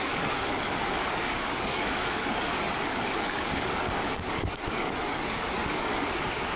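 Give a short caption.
River whitewater rushing loudly and steadily through a rapid, with a few brief knocks now and then.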